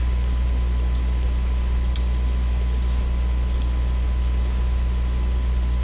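Computer mouse clicking several times, mostly in quick pairs of press and release, over a steady low electrical hum.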